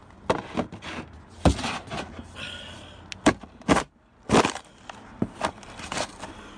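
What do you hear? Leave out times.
Empty cardboard shoe boxes being crushed underfoot: irregular cracking, creasing and scraping of the cardboard as it folds and flattens.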